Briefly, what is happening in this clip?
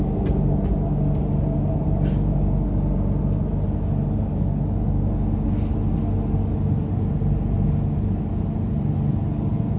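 Inside an MTR Island Line Q-Train car: the steady hum and rumble of the electric train running.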